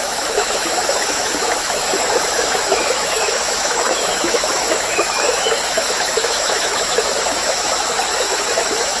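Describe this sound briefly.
Jungle river stream running and bubbling, steady and unbroken, with a steady high hiss over it.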